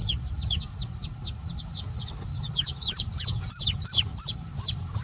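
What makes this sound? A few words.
chick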